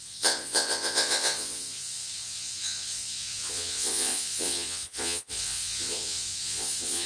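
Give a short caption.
Red spice paste sizzling as it fries in oil in a metal wok, with a steady hiss.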